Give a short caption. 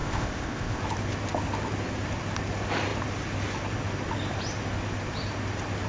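A shiba inu sniffing and licking a printed paper photograph held to its nose: small clicks, rustles and short sniffs.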